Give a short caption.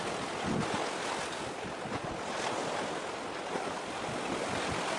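Wind and sea noise: a steady rush of wind and waves.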